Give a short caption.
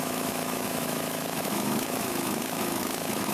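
Riding lawn mower's 12.5 hp engine running loudly on nitro fuel through an open muffler.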